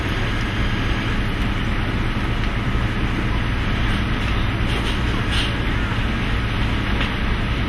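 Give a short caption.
Steady engine noise from forklifts working around a box truck during a load-out.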